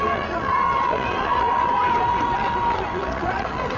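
Voices of players and spectators at an outdoor soccer game: scattered, overlapping talk and calls, with a long steady tone held for about two seconds starting just under a second in.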